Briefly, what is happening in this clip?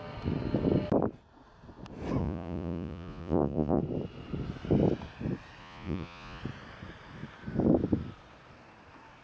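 The propeller engine of a small biplane runs in flight overhead, its pitch gliding up and down as it moves across the sky. Gusts of wind thump on the microphone and are the loudest sounds.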